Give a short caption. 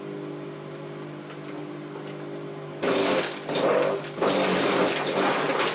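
Garden shredder's motor running with a steady hum.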